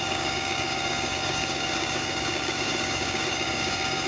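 Mercury outboard engine with ADI ignition turning over steadily on its electric starter for an ignition timing check.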